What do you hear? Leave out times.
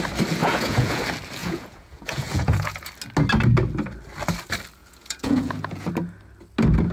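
Old junk being rummaged through and shifted by hand: objects knocking, scraping and clattering against one another.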